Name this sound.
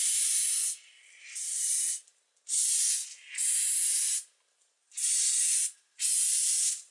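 aerosol spray can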